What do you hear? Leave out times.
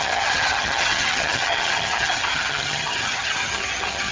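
Slices of roasted pork belly sizzling in very hot fat, a loud, even hiss that slowly dies down, as the fat crisps the rind into crackling (pururuca).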